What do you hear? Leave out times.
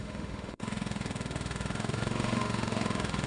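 Small air-cooled petrol engine of a wooden fishing boat running steadily while the boat is under way, with a wash of wind and water.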